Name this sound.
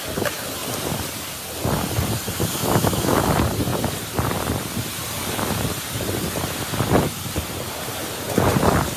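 wind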